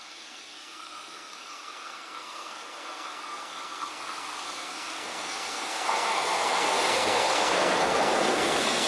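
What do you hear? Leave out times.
Double-headed freight train, EF66 and EF210 electric locomotives hauling container wagons and Wam 80000 boxcars, approaching and growing steadily louder.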